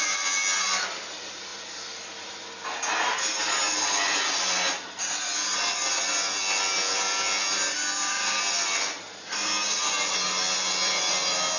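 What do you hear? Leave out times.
Loud continuous rasping of metal being cut or abraded in a steel workshop.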